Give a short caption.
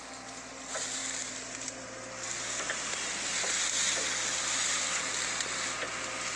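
Sany SY55C mini excavator's diesel engine running steadily as the machine works, lifting felled palm trunks.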